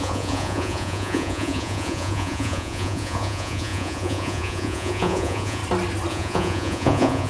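Steady rush of running water: hot-spring water pouring into the bath.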